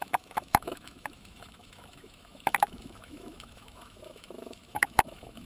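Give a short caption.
Underwater sound picked up by a camera housing during a freedive: a muffled low rumble of water with scattered sharp clicks and low bubbling gurgles.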